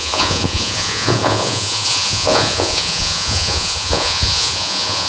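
Pork steaks frying in hot melted lard in an enamelled pan, a steady sizzle. Through it come several short scrapes and knocks of a utensil against the pan as the steaks are turned to sear.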